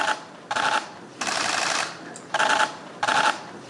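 Press cameras' shutters firing in rapid bursts of clicks, about five bursts over a few seconds.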